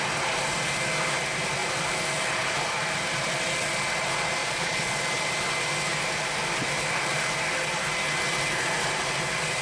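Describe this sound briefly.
Jet airliner engines running steadily.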